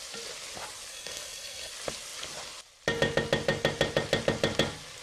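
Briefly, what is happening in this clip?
Ground pork and beef with diced vegetables and tomato paste sizzling in a pot as a wooden spatula stirs it, with a few scrapes.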